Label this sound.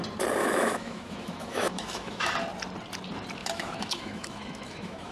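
noodle slurping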